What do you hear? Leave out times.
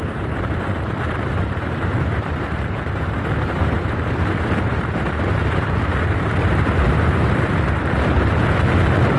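Freight train of hopper and tank cars rolling past: a steady, dense rumble of wheels on the rails.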